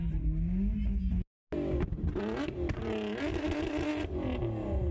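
Car engine running with a wavering drone, cut off for a moment about one and a half seconds in, then revved: the pitch rises and falls, with crackles from the exhaust.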